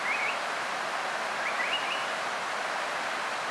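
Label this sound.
stream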